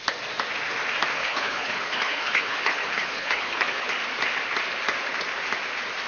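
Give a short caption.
Applause.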